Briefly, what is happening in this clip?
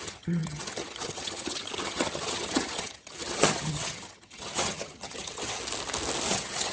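Plastic packaging bag crinkling and rustling as it is handled and worked open, with frequent sharp crackles.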